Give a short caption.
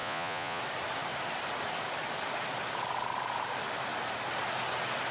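Steady, high-pitched chirring of insects in a marsh.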